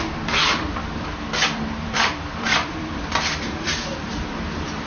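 Putty knife scraping skim-coat putty across a painted wall in short repeated strokes, about six scrapes in five seconds, as patches are filled and levelled.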